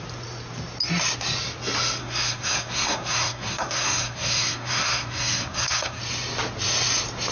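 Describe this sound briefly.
A man breathing hard and fast in quick, rhythmic huffs, with a few sharp taps and a steady low hum underneath.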